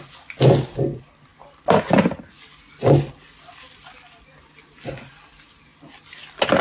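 Plastic bubble-wrap bag crinkling in irregular bursts as hands pull a mouse and its cable out of it; the loudest crinkles come about one and a half seconds in and near the end.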